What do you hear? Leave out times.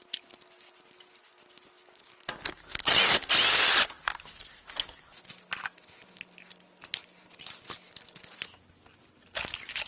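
Plastic electrical connectors and clips of an engine wiring harness being unclipped, pried with a screwdriver and pulled loose by hand: scattered clicks, snaps and rustling.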